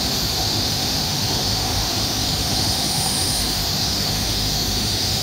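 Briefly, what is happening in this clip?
Insects droning steadily.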